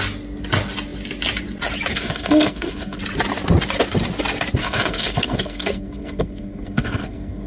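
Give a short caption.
Scissors snipping and clear plastic wrap crinkling and tearing as it is cut off a cardboard box, in irregular clicks and rustles.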